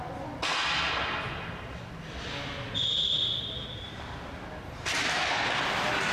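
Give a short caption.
Ice hockey game sounds.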